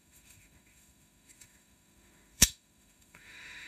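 Slipjoint pocket knife blade snapping shut under its backspring: one sharp, loud click a little over two and a half seconds in, after a few faint ticks of the blade being handled. A soft rustle follows near the end.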